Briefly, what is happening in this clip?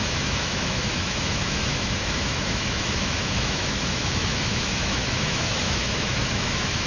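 Wide river waterfall pouring over a rock ledge into whitewater: a steady, unbroken rush of falling water.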